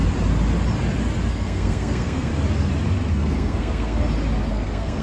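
Steady low rumble of street traffic outdoors.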